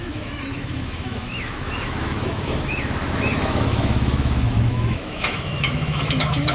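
A motor vehicle's engine running close by, a low rumble that builds to its loudest about three and a half to four and a half seconds in, dips briefly, then carries on. Birds chirp over it with a few short falling whistles.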